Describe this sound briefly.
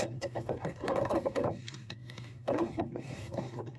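Pliers clicking, scraping and rattling on a gas water heater's drain valve as it is worked, in irregular bursts of metallic clinks over a steady low hum.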